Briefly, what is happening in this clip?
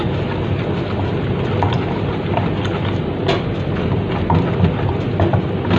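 Black plastic slotted spatula stirring thick oat-and-banana pancake batter in a ceramic bowl.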